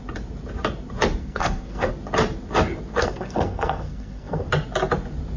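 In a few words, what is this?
screwdriver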